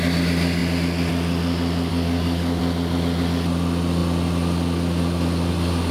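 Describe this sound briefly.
Cabin noise of a de Havilland Canada DHC-6 Twin Otter in flight: its twin turboprop engines and propellers give a steady low drone.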